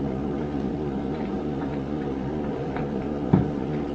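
Steady hum of room background, with one short knock about three and a half seconds in as the silicone top of a Chef'n SweetSpot ice cream sandwich maker is pressed down and clipped onto its base on the wooden counter.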